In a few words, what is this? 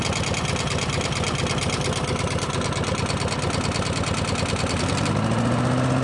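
lawnmower engine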